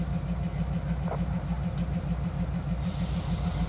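GE B36-7 diesel locomotives' engines running at low throttle, a steady low throb with an even beat of about five to six pulses a second. A soft hiss of air joins about three seconds in.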